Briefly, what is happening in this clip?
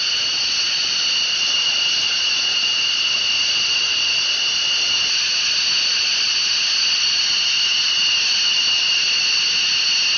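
An F-15 Eagle's jet engines idling: a steady high-pitched whine over a loud hiss, holding constant throughout.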